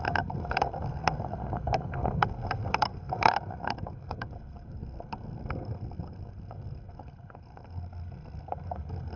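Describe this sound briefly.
A bike rolling along a street.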